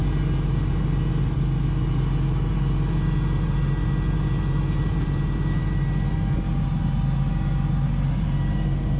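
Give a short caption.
Tow truck engine running steadily at idle.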